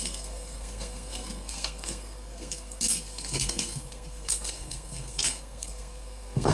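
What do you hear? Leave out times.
Scattered small clicks and taps of a screwdriver and hard plastic parts as a Bluetooth headphone ear cup is taken apart, coming in short clusters, over a faint steady hum.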